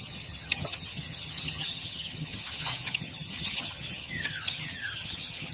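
Small wood fire crackling with scattered sharp pops. A faint steady high-pitched whine runs under it and stops about five seconds in, with a couple of short falling chirps.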